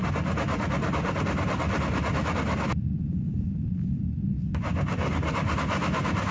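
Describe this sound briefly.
Dry casting sand poured from a scoop into a metal coffee can, a dense crackling hiss in two pours with a short pause between, over a steady low rumble.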